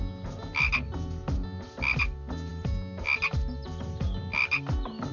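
Frog croaking: four short double-pulsed calls, evenly spaced a little over a second apart.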